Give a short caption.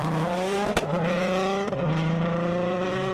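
Suzuki SX4 WRC rally car's turbocharged four-cylinder engine accelerating hard through the gears, its pitch climbing and falling back at each upshift, with a couple of sharp cracks.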